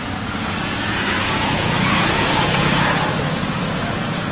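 A motor vehicle going by: steady road noise that swells to a peak about two and a half seconds in, then fades.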